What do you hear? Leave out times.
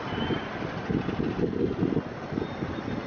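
Road traffic.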